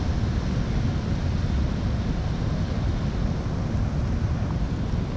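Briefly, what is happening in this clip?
Wind buffeting the microphone outdoors: a steady low rumble without pitch or rhythm.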